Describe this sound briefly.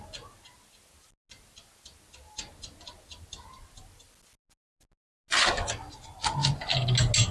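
Metal tools clinking and knocking against a small generator engine's casing: a few faint ticks early on.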